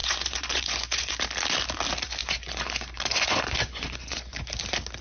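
The foil wrapper of a Panini Phoenix basketball card pack being torn open by hand, with crinkling and tearing that is loudest over the first four seconds and dies down near the end.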